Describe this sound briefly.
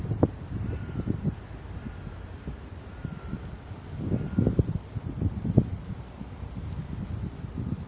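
Wind buffeting a handheld phone's microphone in irregular gusts over the steady sound of city street traffic.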